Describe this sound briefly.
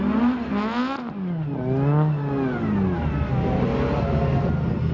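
Race car engines revving hard through the gears as cars lap the circuit, their pitch climbing and dropping over and over.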